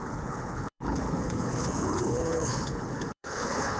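Steady road and engine noise inside a moving car, broken twice by brief gaps of dead silence where the footage is cut.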